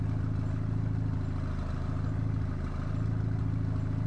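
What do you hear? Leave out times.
Saturn Sky Redline's turbocharged 2.0-litre four-cylinder, breathing through a catless downpipe and a muffler-less Solo race cat-back exhaust, idling warm, steady and loud.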